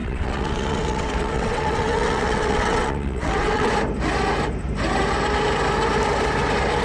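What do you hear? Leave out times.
Chainsaw engine running steadily, its pitch wavering slightly.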